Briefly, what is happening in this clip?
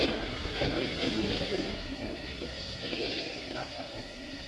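Skis sliding and scraping over packed snow, with wind rushing over the helmet camera's microphone.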